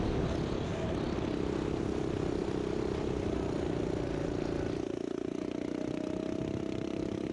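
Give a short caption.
Turbocharged, fuel-injected Predator 420cc single-cylinder engine on a go-kart running hard through a lap, a loud steady drone.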